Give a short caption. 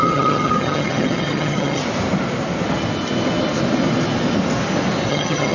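Alstom TFS tram rolling past close by with a steady rumble.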